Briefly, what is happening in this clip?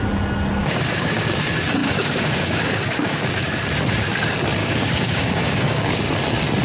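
A steady hum as tie-down chains are handled in a C-5M Super Galaxy's cargo hold. It gives way abruptly to a steady rushing mechanical noise, with a few sharp metallic clanks, as the aircraft's forward cargo ramp is raised.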